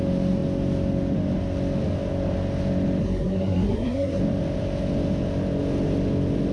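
Fishing boat's motor running steadily at speed under way, with a steady rush of wind and water over it.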